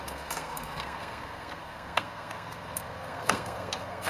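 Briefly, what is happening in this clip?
Metal leeboard shaft being worked into its socket on the sail rig's front crossbar, where a spring button holds it.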